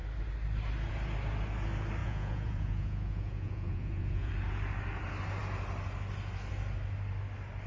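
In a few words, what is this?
sea waves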